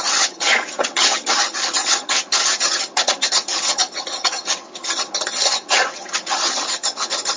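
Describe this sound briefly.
A hand trowel scraping and spreading a wet terrazzo mix of white stone chips across a floor, in quick, irregular repeated strokes.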